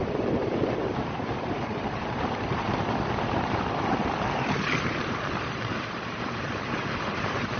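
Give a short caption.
Wind rushing over the microphone of a moving motorcycle, with the engine running underneath.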